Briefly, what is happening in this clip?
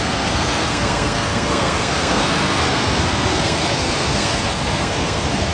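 Steady rushing of Pacific Ocean surf breaking and washing over coastal rocks.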